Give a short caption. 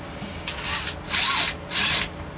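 Cordless drill-driver driving wood screws into plywood in short stop-start bursts.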